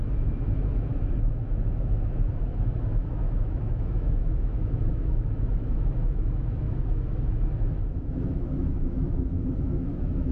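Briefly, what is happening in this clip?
Steady low rumble of a Shinkansen bullet train running at speed, heard from inside the deck between cars.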